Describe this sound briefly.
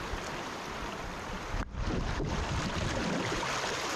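Shallow whitewater rapids rushing steadily around a kayak, with wind buffeting the microphone.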